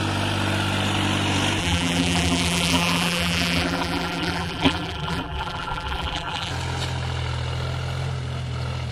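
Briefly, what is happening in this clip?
Sonalika DI 47 RX tractor's diesel engine running steadily as it hauls a trolley loaded with mud over a dirt track.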